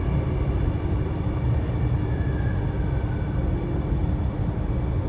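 Cabin noise of a C830C Alstom Metropolis metro train slowing into a station: a steady rumble from the wheels and running gear with a constant hum, and a faint falling whine about one and a half to two and a half seconds in.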